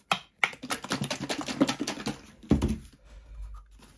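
A quick run of irregular clicks and taps, then a heavier thump about three seconds in: plastic paint cups being handled and set down on a work table.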